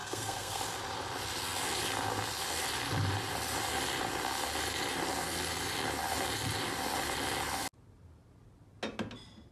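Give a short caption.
Handheld battery milk frother whirring, its whisk spinning in milk in a ceramic mug with a steady frothing hiss.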